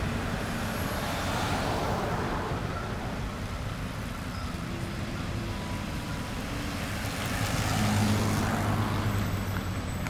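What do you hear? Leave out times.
Road traffic, with cars and trucks driving past.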